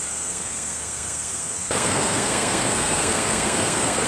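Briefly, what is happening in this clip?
Mountain stream rushing over rocks.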